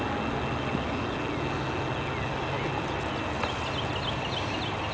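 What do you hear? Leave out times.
Steady outdoor background hiss and low hum.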